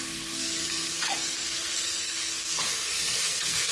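Sliced onions and green chillies sizzling in hot ghee and oil in a steel pressure cooker while they are stirred with a ladle, which knocks lightly against the pot a few times.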